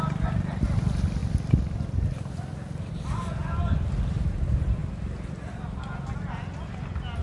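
Wind buffeting a phone microphone outdoors: a steady, fluctuating low rumble, with faint distant voices above it.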